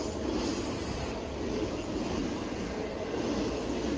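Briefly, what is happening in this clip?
Empty autorack freight cars rolling past: the steady rumble of steel wheels on rail.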